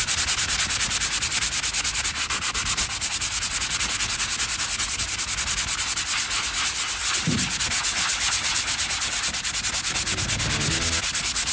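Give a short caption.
Hand sanding with a sanding pad over dried leather filler on a vinyl car seat, the filler softened with solvent: quick back-and-forth rubbing strokes.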